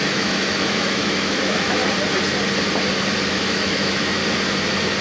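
Steady rush of ventilation air with a low, even hum, heard inside the bare fuselage cabin of the Boeing 777X-9 test aircraft.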